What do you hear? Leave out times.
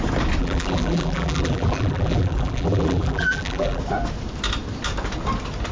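Narrow-gauge saddle-tank steam locomotive Barber moving slowly over the track: a steady rumble with many metallic clicks and knocks from the wheels and rail joints.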